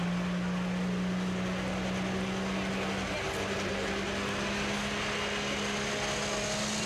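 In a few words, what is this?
diesel truck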